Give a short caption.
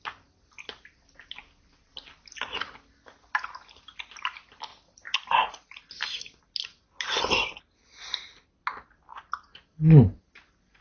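Close-miked wet eating sounds of soft fruit jelly and pudding: irregular slurps, squishes and lip smacks.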